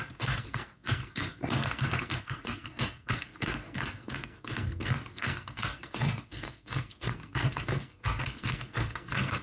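Wooden pestle pressing and pounding lemon pieces in a stainless-steel mesh sieve over a plastic bowl: a quick, irregular run of knocks and taps, several a second.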